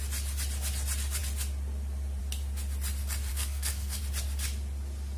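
Raw green mango being grated on a flat stainless-steel hand grater: quick rasping strokes, about four a second, with two short pauses, over a steady low hum.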